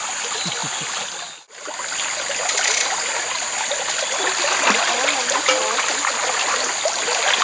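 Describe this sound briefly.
Shallow forest stream running, with splashing and sloshing as a person wades through the water.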